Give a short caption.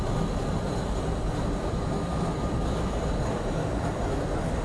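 New York City subway train heard from aboard at the front window on an elevated line.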